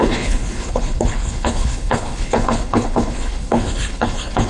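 Writing and drawing on a lecture-hall board: a quick, irregular run of short taps and strokes, about three a second.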